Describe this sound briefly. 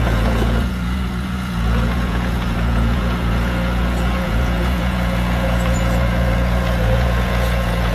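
Heavy diesel engine of earth-moving machinery running steadily, its sound shifting in strength several times as the machine works.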